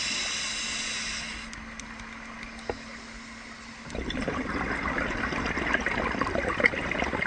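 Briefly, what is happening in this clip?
A scuba diver breathing through a regulator underwater.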